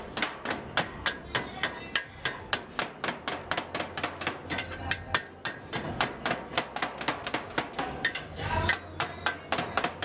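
Knife rapidly chopping shaved shawarma meat against a steel tray, sharp metallic strikes at about four a second with a short break near the end.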